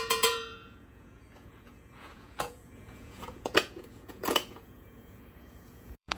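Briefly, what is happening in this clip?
A metal spoon clanking against a metal coffee can.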